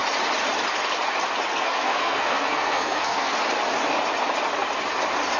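ICF passenger coaches of an express train rushing past at speed: a steady rush of wind and wheel-on-rail noise with a clatter of wheels over the track.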